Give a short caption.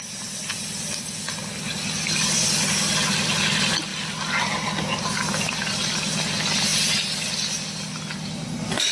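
Besan puris deep-frying in hot oil in a kadhai: a steady sizzle.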